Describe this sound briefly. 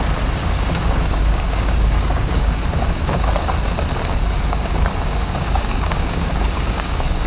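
Dacia Duster driving over a loose gravel and dirt track, heard from outside the body by the wheel: a steady low rumble of tyres on stones and wind on the microphone, with scattered clicks of gravel.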